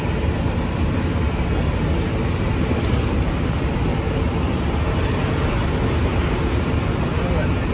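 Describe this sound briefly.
Steady low road and engine rumble heard inside the cabin of a vehicle cruising along a highway.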